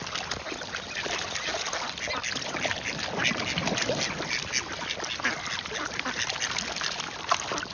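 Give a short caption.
Mallards and swan cygnets feeding together in shallow water: a busy, steady clatter of bills dabbling and splashing, with a quack now and then.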